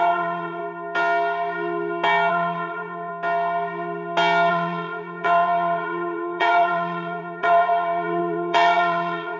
Rue du Ctr de l'Église, Lederzeele, France - Lederzeele - carillon automatisé et volée
Lederzeele - carillon automatisé et volée
12h
France métropolitaine, France, 30 June 2020